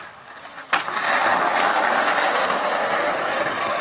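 Skateboard landing with one sharp slap about a second in, then its wheels rolling loudly over rough concrete.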